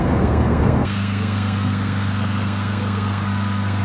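Wind buffeting the camcorder microphone for about a second, then an abrupt cut to a steady low hum.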